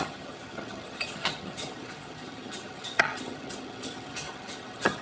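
A mallet knocking a glued wooden dovetail joint together: a handful of sharp, irregularly spaced wooden knocks, the loudest about three seconds in.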